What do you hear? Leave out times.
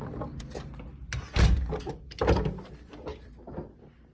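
Balcony door being handled and shut: a few clicks and rattles from the handle.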